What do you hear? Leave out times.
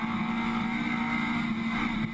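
Honda Civic's engine at high revs under hard driving, heard from inside the car. The pitch climbs steadily and drops sharply at each gear change, several times over.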